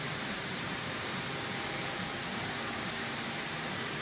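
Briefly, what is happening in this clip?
Steady hiss and hum of running CNC woodworking machinery, with a thin high whine held throughout.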